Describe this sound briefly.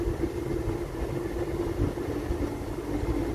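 Vehicle running at low speed along a dirt road, heard from inside the cab: a steady low rumble of engine and tyres.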